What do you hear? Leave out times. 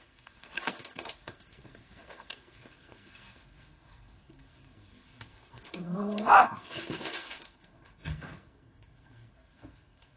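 Toy poodles playing: scampering and scrabbling on a hard floor.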